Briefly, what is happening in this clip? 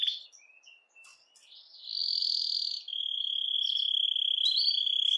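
Domestic canary in breeding condition singing.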